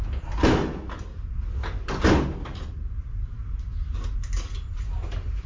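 A metal tool-chest drawer sliding open and shut: two loud rattling strokes about a second and a half apart, with lighter clicks and a steady low hum underneath.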